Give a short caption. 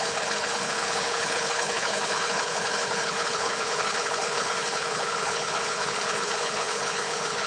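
Tractor engine running at steady revs while powering a rear-mounted disc levee coater that packs mud along a paddy bank; an even, unchanging engine hum.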